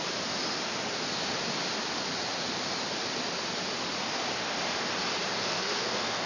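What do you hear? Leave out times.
Steady rushing of water from a rocky mountain stream and waterfall: an even, unbroken wash of noise.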